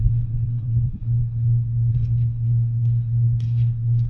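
A steady low hum with a few faint clicks from small reel parts and a screwdriver being handled.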